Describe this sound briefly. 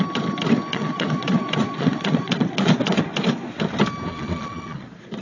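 Chevrolet Silverado pickup cold start: the key-in-ignition buzzer sounds while the starter cranks the engine.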